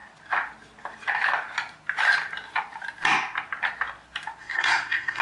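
Hands handling a plastic toy truck while stretching a rubber band around its cab: irregular plastic rattling and rubbing, with two sharp clicks, one about two and a half seconds in and one near the end.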